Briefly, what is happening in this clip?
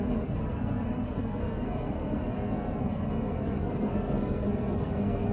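The Zenith CH 701's ZD C100 flat-four engine (a 100 hp Rotax 912ULS clone) and propeller droning steadily in level flight, heard through the aircraft intercom.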